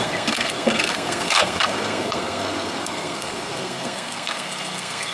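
Scattered sharp clicks and taps from small cedar box pieces and glue tools being handled on a plastic-covered worktable, the two loudest about one and a half seconds in. Crickets chirp faintly in an even pulsing rhythm from about halfway.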